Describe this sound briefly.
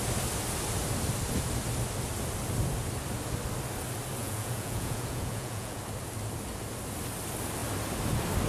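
Wind buffeting the microphone in open country.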